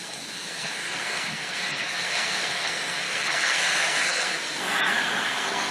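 Recorded ocean surf: a soft rushing hiss that swells over a few seconds, ebbs about four and a half seconds in, then swells again.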